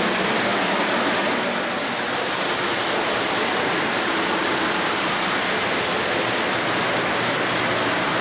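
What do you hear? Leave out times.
O-gauge model freight cars rolling past on three-rail track: a steady, dense noise of metal wheels running on the rails, with a faint low hum underneath.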